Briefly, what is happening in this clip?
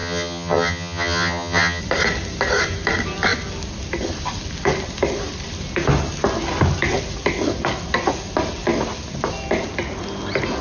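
Aromatics (garlic, ginger, scallion and dried chilies) frying in oil in a nonstick wok.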